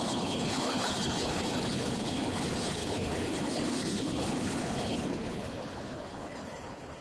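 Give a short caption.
Freight cars of a fast-moving Union Pacific mixed freight train rolling past at close range, steel wheels running on the rails in a loud, continuous din.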